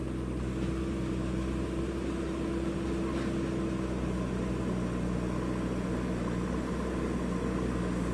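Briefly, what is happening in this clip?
JCB backhoe loader's diesel engine running steadily as the machine drives forward pushing soil with its front loader bucket, growing gradually louder as it comes closer.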